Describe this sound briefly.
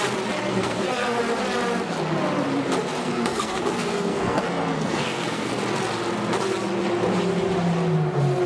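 A stream of endurance race cars going past one after another at speed, their engine notes overlapping. Each note falls in pitch as that car goes by.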